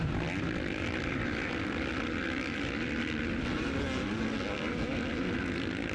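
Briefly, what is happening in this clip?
A pack of motocross motorcycles racing past, engines running hard, with rising and falling pitch as riders rev and shift.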